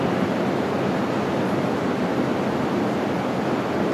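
Steady, even rushing ambience of a large indoor ice-skating hall, with no distinct events.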